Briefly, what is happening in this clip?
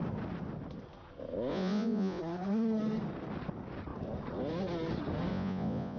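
Husqvarna TC 85 two-stroke dirt bike engine revving hard, heard onboard. Its pitch repeatedly climbs and drops as the rider works the throttle and gears, with a few brief lulls when the throttle is shut.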